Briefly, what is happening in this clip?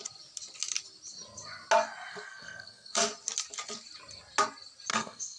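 Large chopping knife striking dry branches: a single knock early.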